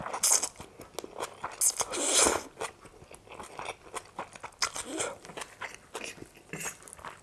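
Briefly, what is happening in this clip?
Keema noodles being slurped and chewed close to a clip-on microphone: several loud slurps between quieter chewing.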